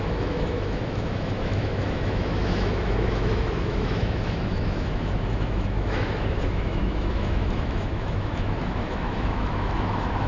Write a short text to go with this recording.
“Walking in a rainy day at the time of covid19” Soundwalk, Chapter XXIV of Ascolto il tuo cuore, città. I listen to your heart, city. Friday March 27 2020. Walk to Porta Nuova railway station and back, San Salvario district, seventeen days after emergency disposition due to the epidemic of COVID19. Start at 11:25 a.m., end at h. 00:01 p.m. duration of recording 36’11”, The entire path is associated with a synchronized GPS track recorded in the (kml, gpx, kmz) files downloadable here: